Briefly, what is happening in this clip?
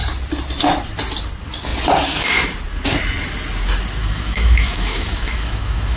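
Scissors and small gardening tools being handled, giving scattered sharp clicks and clinks.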